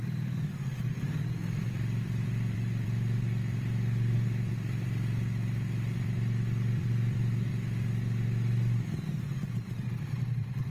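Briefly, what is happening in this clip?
Motorcycle engine idling.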